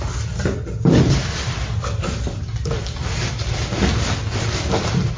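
Handling noise from unpacking: packing paper and plastic wrap rustling as a wrapped part is lifted out of a cardboard box, with a short, sudden knock about a second in.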